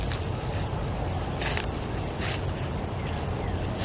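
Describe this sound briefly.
Plastic wrap crinkling in several short, faint crackles as it is peeled off a skein of dyed wool yarn, over a steady low background hum.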